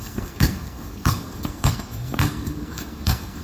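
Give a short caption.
Basketball bouncing on a concrete driveway as it is dribbled.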